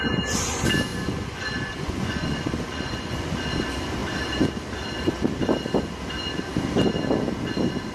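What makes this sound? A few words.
freight train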